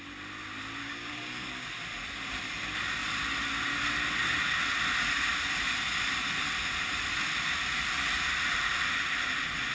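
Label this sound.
motorcycle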